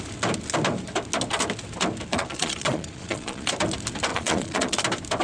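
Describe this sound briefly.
Hail and heavy rain pelting a car's windshield and roof, heard from inside the cabin as a dense, continuous patter of rapid impacts.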